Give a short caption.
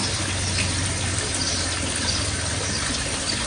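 Water splashing and trickling steadily into a koi pond from return pipe outlets along the pond wall.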